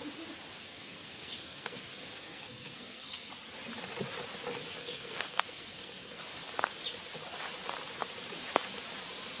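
Forest ambience: a steady insect hiss with many short, high bird chirps. A few sharp snaps or clicks come in the second half, the loudest near the end.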